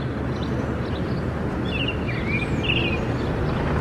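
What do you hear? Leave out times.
Outdoor field ambience: a steady, even background noise.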